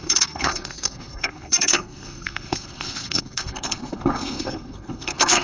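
Socket wrench tightening the cylinder head bolts on a single-cylinder engine: sharp metal clicks and clinks, with a louder clatter near the end.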